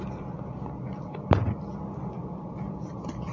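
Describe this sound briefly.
Ambient noise on a building site.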